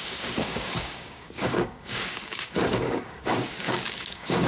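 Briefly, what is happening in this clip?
Slime squeezed and kneaded by hand.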